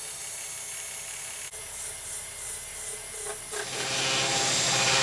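Wood lathe running as a parting tool cuts into a spinning plastic duckpin bowling ball, a scraping cut. About three and a half seconds in it gets louder, with a low steady drone under the cutting noise.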